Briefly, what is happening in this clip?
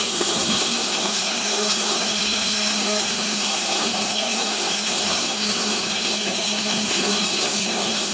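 Vertical band saw running with a steady hum and hiss, its blade cutting a curved outline out of a wooden board.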